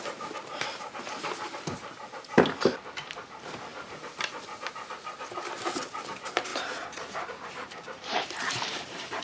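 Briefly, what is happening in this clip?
A dog panting, with clothes rustling and scattered clicks and knocks as things are handled.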